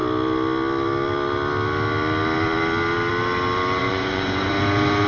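Puch Magnum moped's two-stroke ZA50 engine under way, accelerating hard: the engine note dips right at the start, then climbs steadily and grows a little louder near the end.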